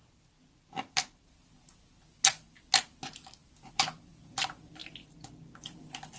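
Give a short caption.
Clear slime being kneaded, folded and stretched by hand as blue pigment powder works into it, giving sharp sticky pops and clicks.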